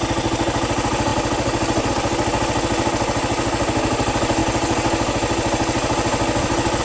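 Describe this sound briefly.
Kawasaki motorcycle engine idling steadily in neutral.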